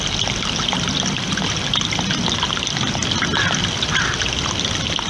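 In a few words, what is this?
running water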